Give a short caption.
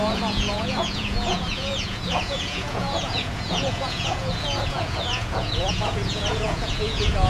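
Chickens clucking and peeping: a dense, continuous run of short falling chirps.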